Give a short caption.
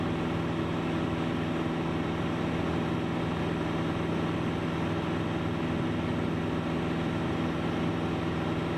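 Light aircraft's piston engine and propeller running at steady power, a constant droning hum heard from inside the cockpit.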